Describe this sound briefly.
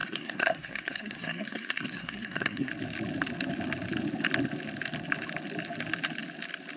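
Underwater coral reef soundscape: a dense, steady crackle of countless tiny clicks over a hiss of water.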